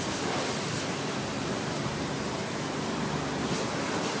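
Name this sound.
pressure washer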